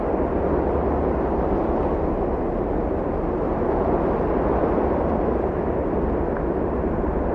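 Steady road and engine noise of a car driving, heard from inside the cabin, holding an even level throughout.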